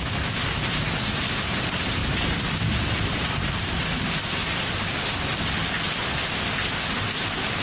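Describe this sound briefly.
Steady rain falling and running off a house, a continuous hiss.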